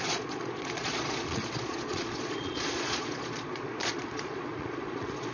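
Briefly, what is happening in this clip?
Plastic packaging rustling and crinkling in irregular bursts as a poly courier mailer and a clear plastic cover are handled and opened.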